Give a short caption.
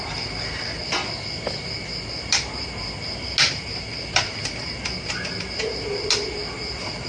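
A faint, steady, high-pitched cricket trill, with about six sharp clicks and light knocks scattered through as the opened Qioa voltage stabilizer is handled.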